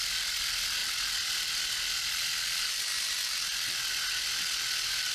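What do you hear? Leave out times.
Dspiae reciprocating sander running at a raised speed, its tip stroking back and forth on a plastic model part to sand out an ejector pin mark. It makes a steady, even, high-pitched mechanical noise.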